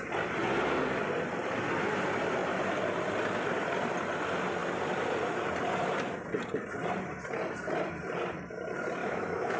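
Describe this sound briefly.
Toyota Land Cruiser hardtop's engine running steadily as the 4x4 drives along a rough dirt track.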